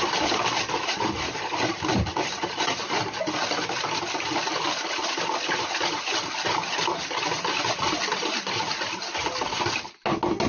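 Milk with yeast, sugar and salt being stirred in a bowl to dissolve the sugar: a continuous scraping with light clinks of the utensil against the bowl. Near the end, after a brief pause, comes a quick run of sharp taps.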